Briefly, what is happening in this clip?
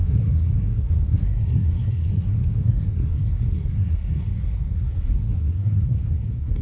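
Steady low rumble of a car driving slowly on a wet road, heard from inside the cabin: engine and tyre noise.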